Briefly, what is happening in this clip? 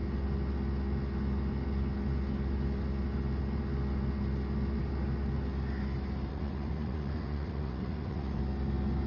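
Samsung DC inverter air conditioner's outdoor unit running during R32 refrigerant charging.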